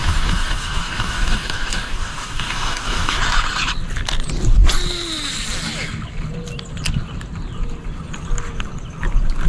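A frog lure cast on a baitcasting rod and reel: a thump and a brief whir of line off the spool about four and a half seconds in, then a sharp click. A steady high buzz, like insects, runs before it and cuts off.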